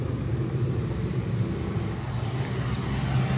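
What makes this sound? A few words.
engine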